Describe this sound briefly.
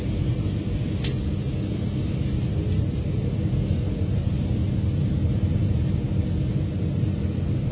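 Motor vehicle driving along a road, heard from inside the cabin: a steady drone of engine and road noise.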